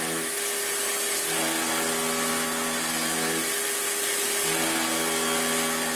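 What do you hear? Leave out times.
CNC-converted milling machine cutting metal under mist coolant: a steady spray hiss over the running spindle.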